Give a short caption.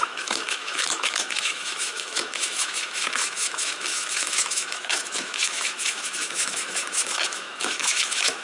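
Stack of nail water-decal sticker sheets being handled and sorted by hand: an irregular string of light paper clicks, flicks and rustles.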